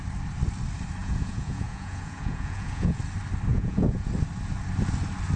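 An engine running steadily with a low hum, under heavy gusty wind buffeting on the microphone.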